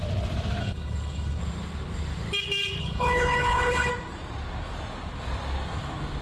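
A vehicle horn sounds twice: a short toot about two and a half seconds in, then a longer, louder honk lasting about a second, over a steady low rumble.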